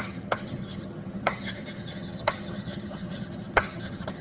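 Chalk writing on a chalkboard: soft scraping with about six sharp, irregular taps as the chalk strikes the board. A faint steady low hum runs underneath.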